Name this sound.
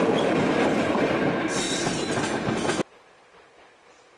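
diesel locomotive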